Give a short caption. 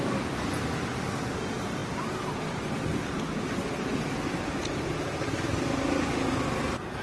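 Steady street background noise.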